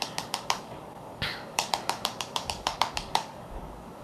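Long acrylic nails tapping on a smartphone's glass screen: a quick run of clicks, a brief soft rustle, then a longer run of about a dozen clicks, several a second.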